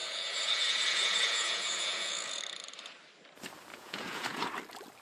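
Fly reel spinning with a steady whir as a hooked trout runs and pulls line off it. From about three seconds in, a run of quick irregular clicks and crunches takes over.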